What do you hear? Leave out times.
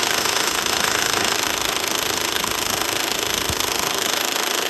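DeWalt cordless impact wrench hammering without a break on the piston retaining nut of a hydraulic cylinder rod, working the nut loose.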